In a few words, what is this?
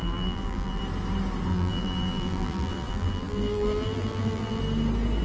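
telehandler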